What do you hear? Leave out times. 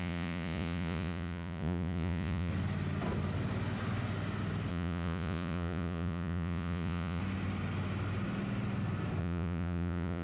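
Diesel engine of an Ant rail car mover (shunting tractor) running steadily as the machine drives back onto the traverser after uncoupling from the railcar.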